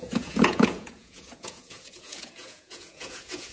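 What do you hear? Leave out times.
Bristle detail brush scrubbing degreaser foam over engine-bay parts: an irregular run of scratchy rubbing strokes.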